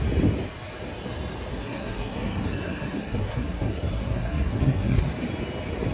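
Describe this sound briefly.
Enclosed auto rack freight cars rolling past close by: a steady rumble and clatter of steel wheels on the rails, with a faint high wheel squeal.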